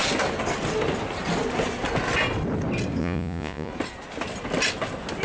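Railroad passenger coaches rolling past, their steel wheels clicking and clacking irregularly over the rail joints over a steady rumble.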